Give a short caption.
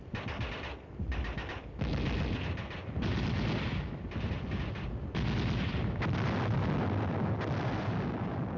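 Machine-gun fire in bursts.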